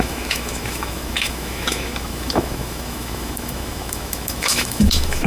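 Close-miked eating sounds: soft chewing with scattered small mouth clicks, and a soft thump about four and a half seconds in.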